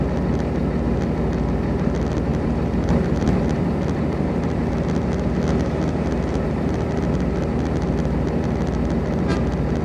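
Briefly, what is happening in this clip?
Diesel truck engine idling steadily.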